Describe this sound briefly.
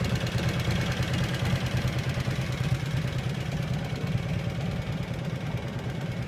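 1948 Harley-Davidson Panhead's V-twin engine idling steadily, a fast, even run of exhaust pulses.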